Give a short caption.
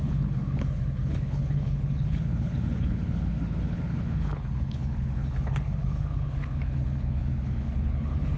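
Lifted Jeep Grand Cherokee engine running at low revs as the 4x4 crawls over a muddy, rocky forest track, the pitch rising and falling a little with the throttle. A faint high whine sits over the engine through most of it, with scattered clicks and snaps from the tyres on stones and twigs.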